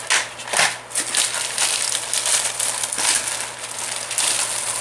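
Packaging crinkling and rustling as it is handled and pulled open, with a couple of sharper crackles under a second in.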